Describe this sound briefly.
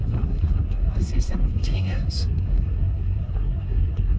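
Steady low rumble of a car's engine and tyres, heard from inside the vehicle as it drives slowly along a paved road.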